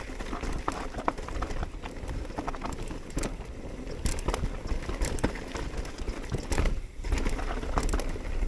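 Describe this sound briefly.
Mountain bike descending rough rocky singletrack: tyres rolling and crunching over stones with the frame and parts rattling, in a steady run of clicks and knocks, over a low rumble of wind on the microphone.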